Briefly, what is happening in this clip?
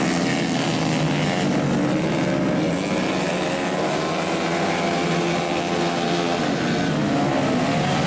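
Yamaha F1ZR single-cylinder two-stroke racing engines revving hard, the pitch rising and falling over and over as bikes accelerate, shift and pass, with several engines overlapping at times.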